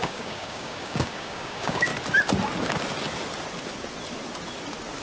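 Steady outdoor ambience hiss with scattered sharp clicks and knocks, and two short high bird chirps a little after one and a half seconds in.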